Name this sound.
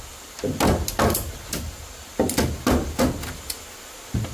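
hammer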